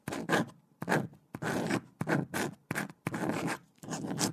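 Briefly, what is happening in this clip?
A pen writing on paper.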